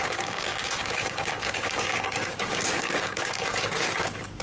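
Clear plastic bag crinkling and rustling as it is handled and pulled open, a dense crackle that thins out and stops near the end.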